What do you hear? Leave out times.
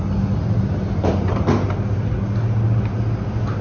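Electric motor and drive of a bakery dough-dividing machine running with a steady hum.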